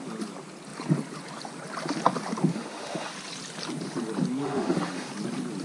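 Water gurgling and splashing around an inflatable boat drifting down a small river, with paddle splashes and a few sharp knocks against the boat. The sharpest knock comes near the end.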